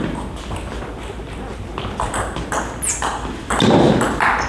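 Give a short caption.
Table tennis ball ticking off the rackets and the table during a rally: a string of short, sharp clicks at uneven spacing.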